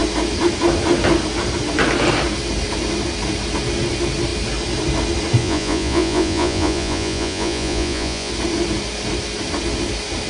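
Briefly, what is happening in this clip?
Creality Ender 3 V3 KE 3D printer printing: steady fan hiss and hum.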